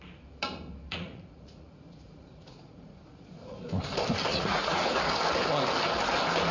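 Two sharp clicks of snooker balls about half a second apart as a shot is played, then an audience breaking into applause about three and a half seconds in as the red is potted, the clapping holding steady to the end.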